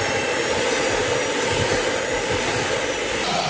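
Electric hand mixer running steadily, its twin beaters whipping cream in a plastic bowl. The tone of the motor shifts slightly near the end.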